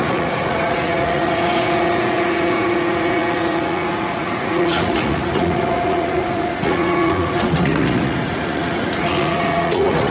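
Hydraulic briquetting press for metal turnings running: a steady hum from its hydraulic pump unit, broken by a few knocks and clunks, about halfway through, around two-thirds of the way and near the end, as the ram works through a briquetting cycle.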